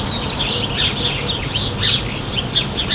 Soundscapes > Nature
Birds at Feeder Montrose Colorado
Recording of birds flying around backyard feeder. Sounds of wings flapping, seeds being eaten, occasional bees. Much chirping. Zoom H4nPro
birds, nature, feeding, birdsong, field-recording, spring